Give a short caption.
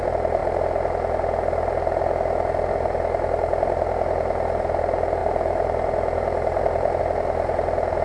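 Dual-sport motorcycle engine idling steadily while the bike stands still.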